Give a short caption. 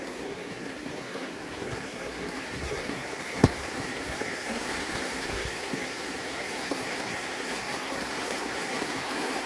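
Small mountain stream running, a steady rush of water that grows gradually louder.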